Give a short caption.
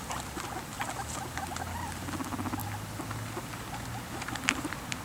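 Several guinea pigs crunching dry pellet food from a plastic bowl: a rapid, irregular patter of crisp chewing clicks.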